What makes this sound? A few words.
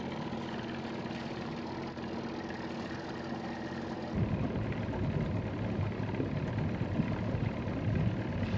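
outboard motor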